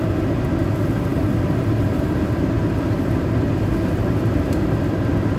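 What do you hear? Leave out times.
Steady rushing noise of a gas stove burner heating a wok of beef in broth.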